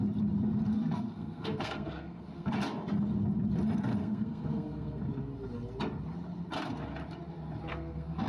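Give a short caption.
Hitachi hydraulic excavator's diesel engine running under load as the bucket digs.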